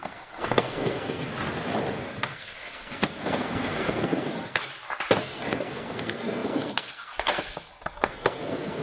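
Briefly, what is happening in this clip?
Skateboard wheels rolling back and forth across a wooden mini ramp, swelling and fading with each pass, with frequent sharp clacks and slams of the board hitting the ramp.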